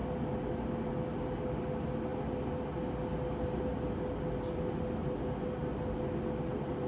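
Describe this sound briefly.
Steady in-flight cabin noise of an Airbus A320neo: a constant drone of rushing air and engines with a steady hum-like tone running through it.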